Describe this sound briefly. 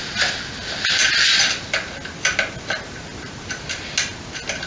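Scattered light clicks and taps of a hand tool and the metal stem clamp being handled on an e-bike's fork.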